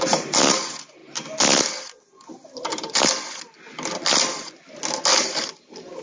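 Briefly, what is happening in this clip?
Cordless impact wrench run in short bursts on the wheel-hub nuts while a wheel spacer is fitted.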